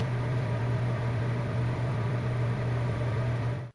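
A steady low machine hum with an even hiss over it. It starts a moment in and cuts off suddenly near the end.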